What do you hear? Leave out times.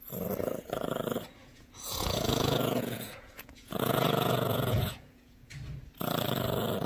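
Yorkshire terrier growling in about six bouts of different lengths with short pauses between.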